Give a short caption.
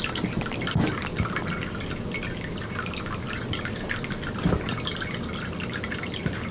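Close-up of a cat grooming: faint scattered soft wet clicks and smacks of its tongue and mouth.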